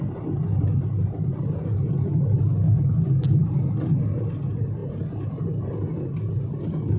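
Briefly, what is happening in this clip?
Car road noise heard from inside the cabin.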